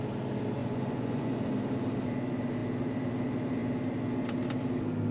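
John Deere 9570 RX tractor's diesel engine running steadily under load, heard from inside the cab while driving across the field, with two light clicks near the end.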